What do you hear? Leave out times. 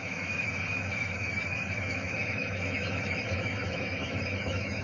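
A machine running with a steady mechanical noise.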